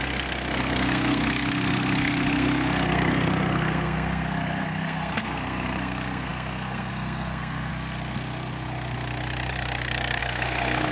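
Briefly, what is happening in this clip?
Small engine of a homemade articulated mini tractor running under load as it pushes snow with its angled blade, its pitch and level rising and falling as it works.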